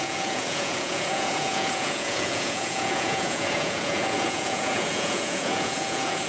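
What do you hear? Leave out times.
Long freight train of fuel tank wagons rolling past behind a diesel locomotive, a steady rumble and rattle of wheels on rail.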